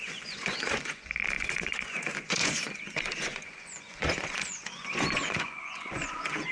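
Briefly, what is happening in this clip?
Birds chirping and calling in open countryside, with many short knocks and rustles scattered through it.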